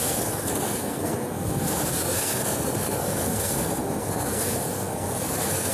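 Fast river current rushing past a boat, with wind buffeting the microphone in gusts.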